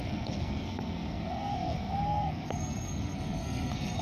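Open-air background noise with three sharp clicks and a few faint short calls in the distance.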